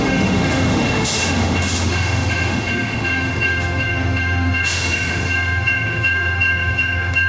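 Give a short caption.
Amtrak Cascades Talgo passenger cars rolling past a grade crossing, with wheel clicks and rumble, while the crossing bell rings steadily.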